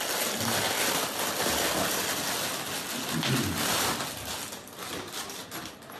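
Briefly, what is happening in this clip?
Clear plastic packaging bag crinkling and rustling as it is handled and opened.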